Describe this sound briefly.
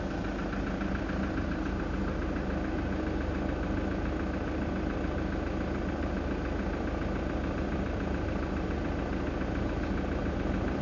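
1990 Yamaha SRX400's single-cylinder engine idling steadily, with a gruff exhaust note through its muffler.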